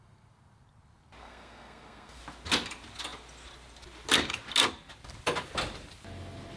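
Door handling: several sharp knocks and latch clicks in the middle stretch, with a large gear bag shifting. A low steady hum comes in near the end.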